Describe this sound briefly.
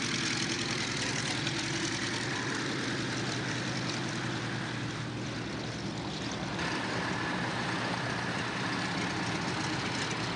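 Republic P-47 Thunderbolt's 18-cylinder Pratt & Whitney R-2800 radial engine running at low taxiing power, a steady propeller-driven drone.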